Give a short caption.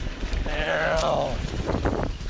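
Mountain bike rolling fast down a dirt singletrack: wind buffeting the camera microphone with a constant rattle and knocking of the bike over bumps and roots.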